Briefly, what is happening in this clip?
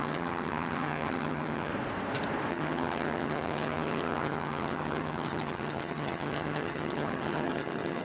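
Steady traffic noise from cars and trucks passing on the adjacent highway bridge, an even rushing sound with a faint low hum.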